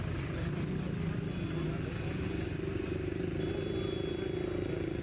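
An engine idling steadily at one speed, a low even hum with no revving.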